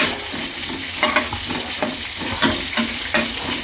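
Oil sizzling steadily while a metal spoon stirs chopped garlic in a stainless steel frying pan, scraping and clinking against the pan about six times.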